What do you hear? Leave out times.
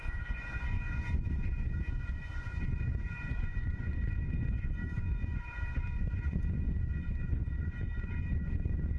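Railroad grade-crossing warning bell ringing continuously, its steady high ringing tones over the low rumble of a slow freight train at the crossing.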